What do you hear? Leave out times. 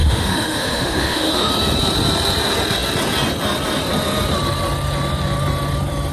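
Rlaarlo MK-07 1/7-scale RC crawler's brushed motor and gearbox whining as it drives over rough ground, the pitch rising and falling with the throttle.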